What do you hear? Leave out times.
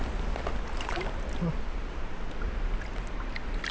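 Small, irregular splashes and drips of shallow water as a hand and a small trout move in it at the water's edge.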